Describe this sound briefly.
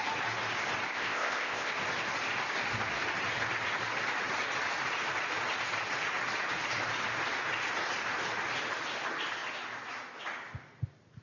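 Audience applauding steadily.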